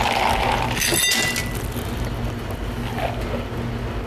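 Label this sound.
cocktail shaker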